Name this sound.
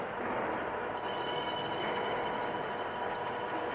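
lathe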